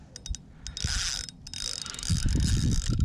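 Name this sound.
fishing reel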